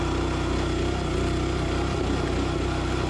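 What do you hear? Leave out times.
Petrol engine of a NorthStar 37-ton log splitter running steadily.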